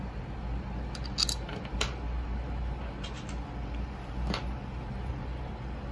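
Small plastic clicks and taps from white plastic phone security display holders and their coiled cables being handled on a tabletop: a quick cluster of sharp clicks between one and two seconds in, and one more click a little after halfway, over a steady low hum.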